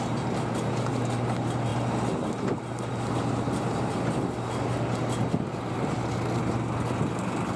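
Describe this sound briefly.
Steady drone of a parked jet airliner and apron machinery.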